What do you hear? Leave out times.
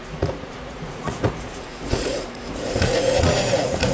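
Scattered knocks and clicks of parts being handled and set in place.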